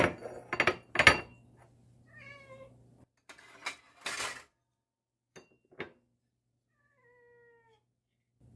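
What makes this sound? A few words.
cat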